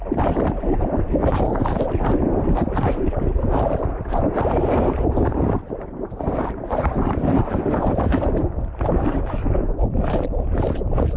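Water splashing and rushing right at a GoPro worn by a dog, with wind buffeting the microphone; irregular splashes keep coming.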